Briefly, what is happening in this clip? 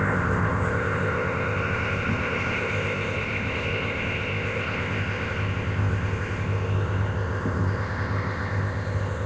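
Farm tractor engine idling steadily.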